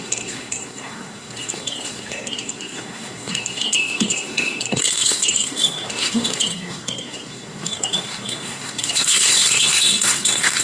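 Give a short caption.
Hanging toys of a baby's play-gym being batted and grabbed.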